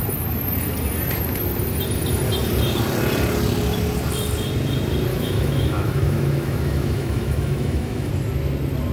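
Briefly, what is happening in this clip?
Steady street traffic rumble of motor vehicles passing, with a few faint higher tones over it.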